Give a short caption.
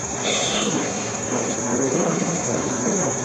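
A steady, high-pitched insect chorus drones throughout.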